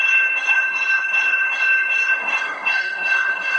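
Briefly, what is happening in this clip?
Railroad crossing warning bell ringing in a fast, even rhythm while the crossing gates rise.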